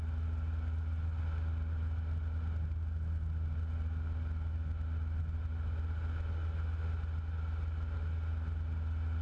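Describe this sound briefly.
Cessna 172N's four-cylinder Lycoming O-320 engine and propeller droning steadily at constant power, a loud low hum with no change in pitch or level.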